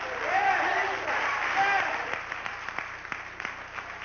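An audience applauding, with separate hand claps standing out in the second half; a voice speaks over it for about the first two seconds.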